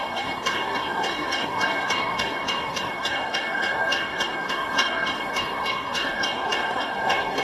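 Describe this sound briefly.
Railway level-crossing warning bell ringing in rapid, even strokes: the crossing is closed with its barriers down for an approaching train.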